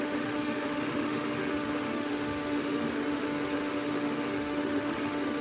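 Steady fan hum with one constant low drone, under a few faint swishes of a horsehair shaving brush working lather onto the face.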